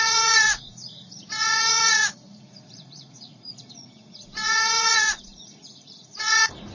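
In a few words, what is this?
lamb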